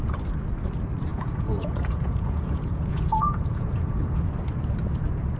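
Water lapping and gurgling against a small boat's hull over a steady low rumble, with a short two-note rising chirp about three seconds in.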